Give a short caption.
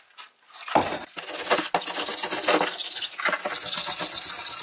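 Rusty steel wrench being scrubbed with an abrasive: a rapid rasping rub in long runs.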